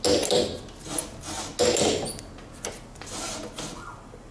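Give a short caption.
Irregular taps and knocks on a rough aluminium casting as it is set up between lathe centres.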